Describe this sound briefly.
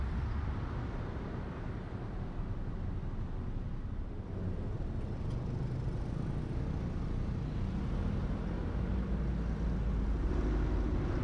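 Car driving at steady speed.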